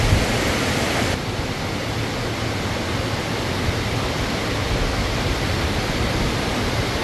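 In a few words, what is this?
river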